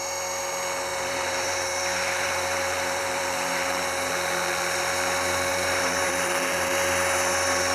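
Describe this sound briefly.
Tarot 450 electric RC helicopter in flight, its motor and drive giving a steady high whine that grows louder in steps as the helicopter comes in close overhead.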